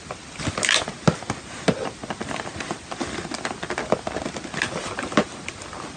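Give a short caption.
Scissors snipping and a toy's cardboard box and packaging crinkling and tearing as it is cut open by hand.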